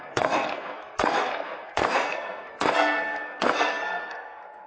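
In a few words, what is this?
pistol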